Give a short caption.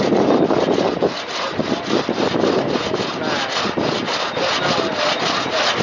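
Antique drag saw, a long reciprocating crosscut blade, sawing through a log with rapid, even back-and-forth rasping strokes.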